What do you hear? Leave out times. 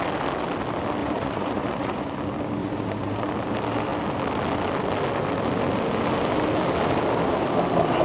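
City street traffic on wet roads.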